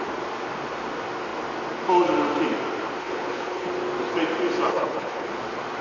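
Steady background hiss with two short vocal sounds, one about two seconds in and another about four and a half seconds in.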